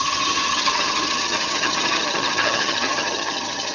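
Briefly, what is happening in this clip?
Long-handled hook tool cutting the inside of a wooden bowl spinning on an electric lathe, a continuous shearing hiss of the cut. It comes in two long passes.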